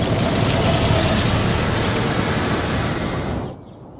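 A Lexus SUV driving by, a steady rush of tyre and engine noise. It fades over the last two seconds and cuts off abruptly just before the end.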